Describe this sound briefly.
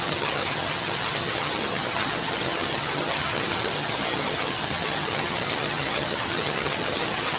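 Waterfall splashing down over rocks in several small cascades.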